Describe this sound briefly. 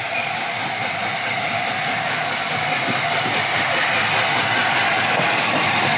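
LNER A4 class three-cylinder Pacific steam locomotive 60007 Sir Nigel Gresley drawing nearer with its train, a steady sound of working steam and hiss growing louder.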